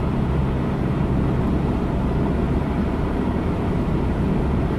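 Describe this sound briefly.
A car driving at a steady speed: a continuous low engine hum and road rumble.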